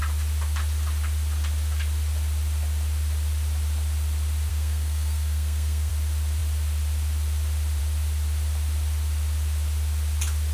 Sound effects > Animals
Cat-flap 4
Subject : Date YMD : 2025 September 04 Location : Gergueil 21410 Bourgogne-Franche-Comté Côte-d'Or France. Hardware : DJI Mic 3 TX. Onboard recorder "Original" / raw mode. Weather : Processing : Trimmed and normalised in Audacity.
cat, cat-flap, 21410, door, France, pet-door, omni